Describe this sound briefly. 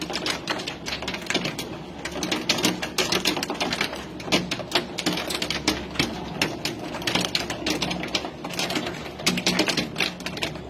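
Heavy hail pelting down: a dense, rapid clatter of hailstones striking hard surfaces, without let-up.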